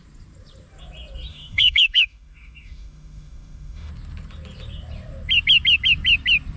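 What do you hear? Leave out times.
Red-whiskered bulbul calling.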